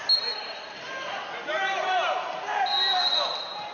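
Referee's whistle blown twice, a short blast just after the start and a longer one near the end, over shouting voices in a gym.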